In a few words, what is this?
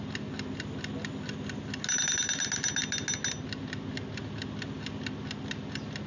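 kitchen timer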